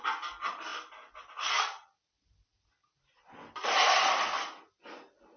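A plastering trowel scraping wet plaster onto a wall in a run of short strokes, with one longer, louder stroke about four seconds in.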